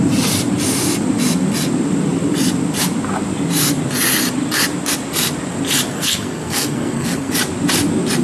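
Aerosol carburetor cleaner sprayed onto a small-engine carburetor in quick short hissing bursts, about eighteen over eight seconds at an irregular pace.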